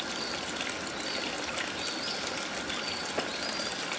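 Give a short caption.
Steady trickling, running water.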